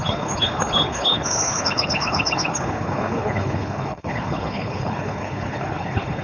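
A small bird chirping: four short high notes about half a second in, then a quick run of about six notes that ends around two and a half seconds in. Steady outdoor background noise lies under it.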